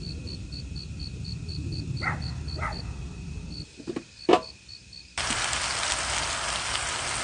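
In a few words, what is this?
cricket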